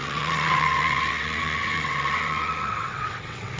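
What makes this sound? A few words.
car burnout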